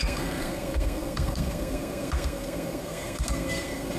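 A handful of quiet keystrokes on a computer keyboard, scattered irregularly with pauses between them as a line of code is typed.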